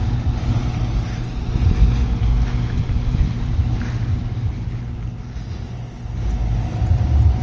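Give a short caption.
Wind rumbling and buffeting on a phone's microphone, rising and falling in gusts, over a steady low electrical hum.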